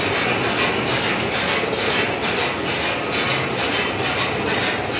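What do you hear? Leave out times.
Electric motor-driven three-roll pipe bending machine running empty.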